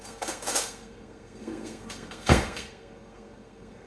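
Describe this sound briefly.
Kitchen drawer and utensil handling: a few light clatters.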